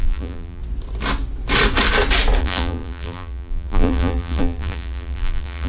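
Kitchen knife sawing through the husk and cob end of an ear of fresh corn on a plastic cutting board, in several scraping strokes.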